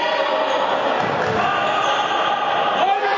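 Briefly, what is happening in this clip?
A handball bouncing on a hardwood sports-hall floor during play, with players' and spectators' voices and shouts throughout, in the echo of a large hall.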